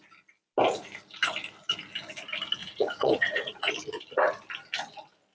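Metal spoon clinking and scraping in a glass jar as it scoops pork cracklings out of liquid lard, with wet drips and plops. The knocks are irregular, with a few louder ones.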